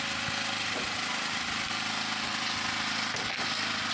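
A small engine running steadily at idle. About three and a half seconds in there is a short clatter of knocks, as plastic chairs and gear are loaded onto a pickup's bed.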